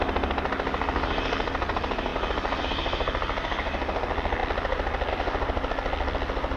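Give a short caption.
Robinson R44 helicopter in a low hover, its rotor beating and its six-cylinder Lycoming piston engine running steadily.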